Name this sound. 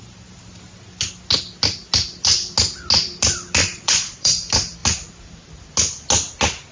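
clicks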